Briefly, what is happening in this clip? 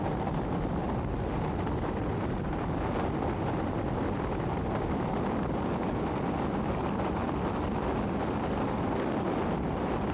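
Steady road noise of a car driving at speed: an even rumble of tyres on pavement mixed with wind on the microphone, holding the same level throughout.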